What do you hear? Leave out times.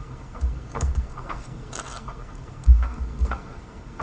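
Scattered taps and clicks of a computer keyboard, with a few dull bumps.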